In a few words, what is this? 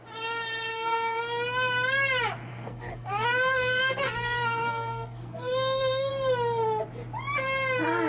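baby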